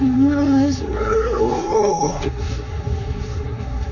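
A young child's voice singing two held, wordless notes: a short lower one, then a higher one held for about a second and a half.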